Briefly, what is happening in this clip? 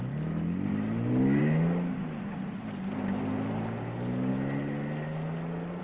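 Steady rain falling.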